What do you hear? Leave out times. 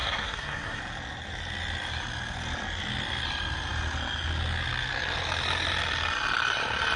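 Handheld electric polisher with a soft foam wax pad running against a boat's gelcoat hull.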